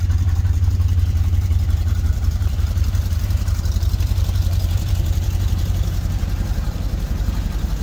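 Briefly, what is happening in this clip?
1986 Chevrolet G30 motorhome engine idling steadily on a cold start, its exhaust pouring out vapour in the cold.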